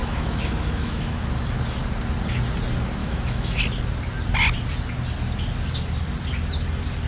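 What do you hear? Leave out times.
Starlings calling: many short, high chirps and whistles from several birds, over a steady low hum.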